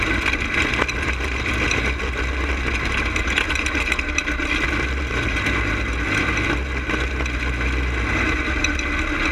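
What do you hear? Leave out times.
Go-kart engine running hard through laps of a dirt oval, heard from a camera mounted on the kart, its pitch rising and falling with the turns, over a heavy low rumble of wind and vibration on the microphone.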